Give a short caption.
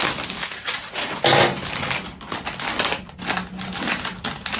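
Florist's cellophane wrapping film crinkling and crackling as it is handled and wrapped around a floral-foam arrangement.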